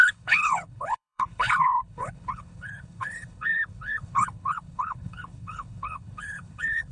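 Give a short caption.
Very young pinscher puppy crying.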